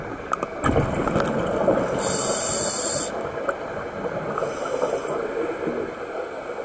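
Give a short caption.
Scuba diver breathing through a regulator, heard underwater.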